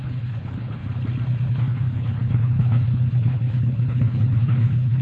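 Steady low drone of an engine running, growing slightly louder about two seconds in.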